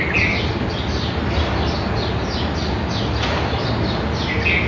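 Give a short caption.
Black marker drawing strokes on a white board, faint and scratchy, over a steady background hiss and hum.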